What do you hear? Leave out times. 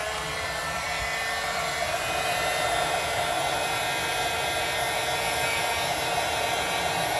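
Chicago Electric heat gun switched on after a few clicks.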